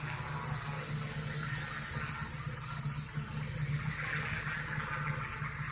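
SK450 quadcopter hovering in position hold, its four brushless motors and 10-inch propellers giving a steady low buzz under a thin, steady high whine.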